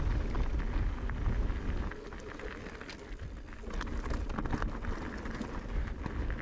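Mountain bike descending a rocky trail: tyres crackling over loose stones with scattered clicks and rattles from the bike, over a steady low rumble of wind buffeting the action-camera microphone.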